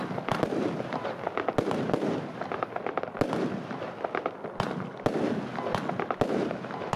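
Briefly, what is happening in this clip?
Panda Magma Burst firework battery firing shot after shot.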